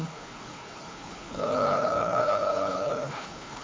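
A man's drawn-out, wordless 'uhh' while he searches a book, held for about two seconds in the middle, after a shorter held hum at the start.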